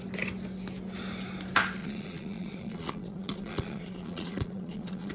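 Paper baseball trading cards being flipped through by hand, one sliding off the stack after another: faint, scattered soft swishes and taps, the clearest about one and a half seconds in.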